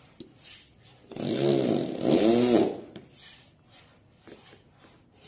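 Corded electric drill driving screws to fix a concealed cabinet hinge to a laminated door panel. About one and a half seconds in, the motor whirs in two short runs, each speeding up and then slowing down.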